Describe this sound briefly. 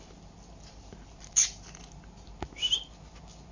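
Pet budgerigars giving a couple of short, quiet chirps, with a few sharp isolated clicks, over a low steady hum.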